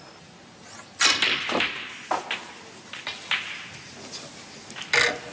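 A snooker shot being played: the cue tip strikes the cue ball and the balls knock together in several short clicks, with a louder short sound about a second in.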